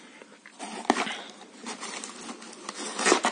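Hands handling lure packaging in a cardboard parcel box: scattered taps, clicks and plastic rustles, a few about half a second in and busier in the last second.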